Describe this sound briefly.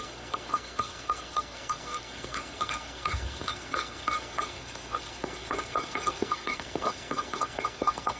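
Wooden spatula scraping and tapping spices off a ceramic plate into a pot of potatoes, a quick irregular run of sharp taps over a faint sizzle.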